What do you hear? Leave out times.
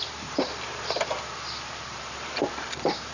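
A few sharp knocks and clatters from a kettle grill's lid and a baking pan being handled.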